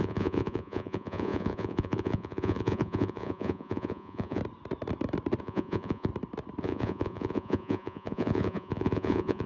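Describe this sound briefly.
Fireworks display firing a dense, continuous barrage: aerial shells launching and bursting in rapid, overlapping bangs with no let-up.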